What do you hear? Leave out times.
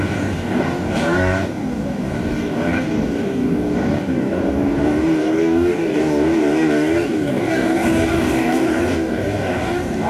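Engines of 500 cc kart cross buggies racing on a dirt track, their pitch rising and falling continually as they rev through the corners.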